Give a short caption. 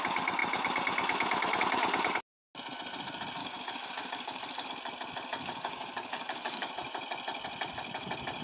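Kamco walk-behind power tiller's single-cylinder diesel engine running steadily with a fast firing beat as it drives the rotary tiller over the field.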